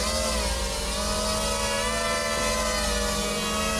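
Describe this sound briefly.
Mini racing quadcopter's four small brushless motors (RCX 1804, 2400KV) with 5-inch three-blade props whining, the pitch gliding up and down again and again as the throttle changes, lifting the quad off the deck into a low hover.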